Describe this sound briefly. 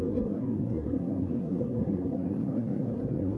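Steady engine and airflow noise inside the cabin of an Airbus A320-family airliner in flight, an even low rush with a faint steady hum that does not change.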